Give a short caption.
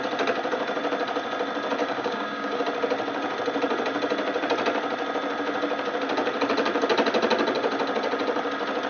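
Simplicity 12-needle felting machine running, its needles punching rapidly as wool roving is fed under them to felt it into the backing.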